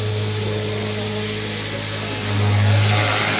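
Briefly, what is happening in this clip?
Radio-controlled model helicopter in flight.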